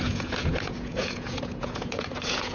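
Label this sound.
packaging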